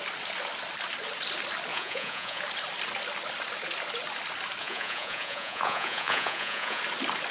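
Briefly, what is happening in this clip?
Creek water trickling steadily.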